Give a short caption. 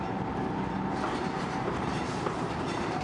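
A 1997 Neoplan AN440 CNG transit bus under way, heard from inside the cabin.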